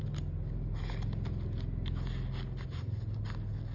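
Paper banknotes rustling and a clear plastic wallet sleeve crinkling as hands slide notes into a cash-envelope pocket, in short scattered rustles, over a steady low hum.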